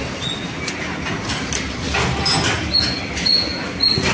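Leafy plant stems and leaves rustling and snapping as they are handled and picked by hand, with scattered small clicks and a louder crackle near the end. Short high chirps repeat in the background.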